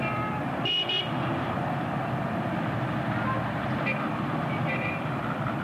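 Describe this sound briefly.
Busy road traffic: a steady din of engines and tyres, with several short car-horn toots and voices mixed in.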